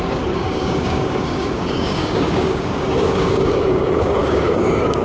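A New York City 7 express subway train running at speed, heard from inside the car: a steady rumble of wheels on rail with a constant hum. It grows a little louder about three seconds in, and there is a short sharp tick near the end.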